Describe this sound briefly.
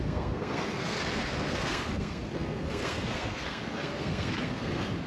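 Wind buffeting the microphone over water rushing and splashing along the hull of a sailboat heeling through choppy sea.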